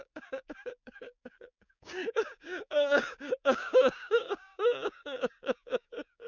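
A man crying loudly in a quick run of short, pitched sobbing wails, a few a second. The wails are faint at first and grow louder from about one and a half seconds in.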